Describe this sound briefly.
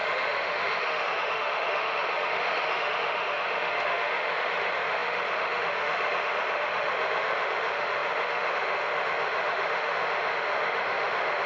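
Radio-controlled Liebherr crawler dozer model running steadily as it drives up onto a lowboy trailer, an engine-like drone.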